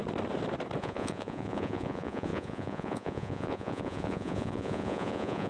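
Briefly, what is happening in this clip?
Strong wind buffeting the microphone: a loud, rough rumble with many short, sharp gust spikes.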